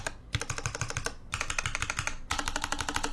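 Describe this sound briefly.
Custom SINGA Jaguar tenkeyless mechanical keyboard with lubed vintage Cherry MX Black linear switches on an aluminium plate, GMK keycaps, no case liner.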